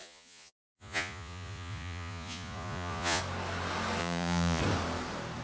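A steady low hum with a few sharp clicks, the loudest about four and a half seconds in.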